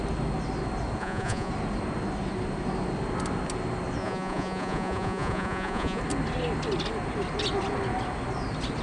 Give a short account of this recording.
At level crossing, Birds, Train traveling through, The weather is very hot, Zoom H2n MS+XY